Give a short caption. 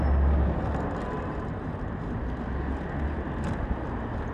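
City street traffic noise from passing vehicles.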